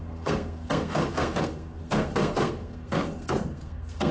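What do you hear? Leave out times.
A long catch pole banging against a rain gutter and downspout: a series of sharp knocks in quick, irregular clusters, done to flush out any iguanas hiding in the gutter.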